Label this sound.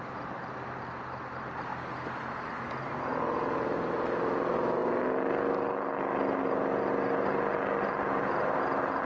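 engine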